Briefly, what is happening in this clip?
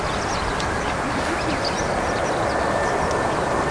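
Distant jet airliner engines.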